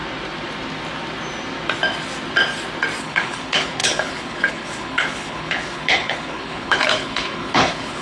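Buffalo sauce being scraped and knocked out of a stainless steel pot onto chicken wings. A run of irregular sharp metallic clinks, each briefly ringing, starts about one and a half seconds in over a faint steady hum.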